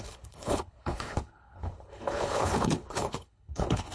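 Cardboard box and packaging rustling and scraping as items are pulled out of the box, in several short irregular bursts with a few sharp clicks, the loudest about two and a half seconds in.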